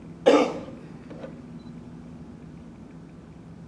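A single short cough about half a second in, then quiet room tone with a faint steady low hum.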